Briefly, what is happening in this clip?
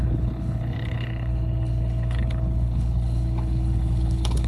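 Compact excavator's diesel engine running steadily while it lifts a giant timber wheel frame upright.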